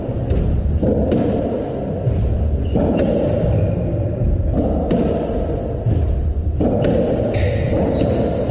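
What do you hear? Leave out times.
Racketball rally in a squash court.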